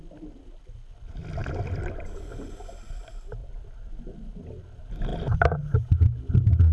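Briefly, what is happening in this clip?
Scuba diver breathing through a regulator underwater.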